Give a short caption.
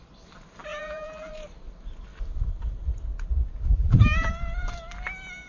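A cat meowing.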